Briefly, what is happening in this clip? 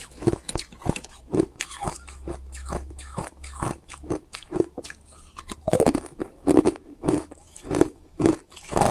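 Hard ice being chewed close to the microphone.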